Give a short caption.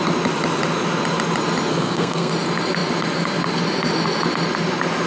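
Spoon stirring wet sticky rice in a metal bowl: small, irregular clicks and scrapes of the spoon against the bowl over a steady hiss.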